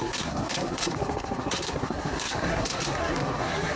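A rapid, irregular volley of gunshots, about eight in the first three seconds, over the steady drone of a helicopter's rotor and engine.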